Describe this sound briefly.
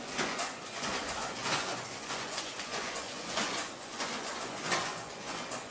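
Staalkat 192 egg machine running, with a continuous rapid clatter of eggs and trays clicking through the mechanism.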